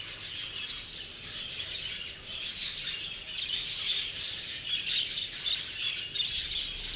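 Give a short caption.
A flock of exhibition budgerigars chattering together: a dense, continuous mix of chirps, warbles and squawks from many birds at once.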